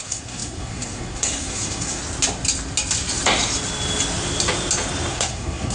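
Metal spoon stirring food in a stainless-steel pan on a gas stove, with sharp clinks and scrapes of the spoon against the pan over a steady frying sizzle.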